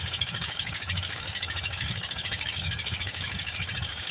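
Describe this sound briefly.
A fishing boat's deck-mounted diesel engines running steadily while the boat is under way.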